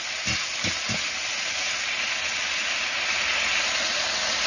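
Chopped leafy greens sizzling in hot oil in a metal kadai: a steady, loud frying hiss, with a few soft knocks in the first second.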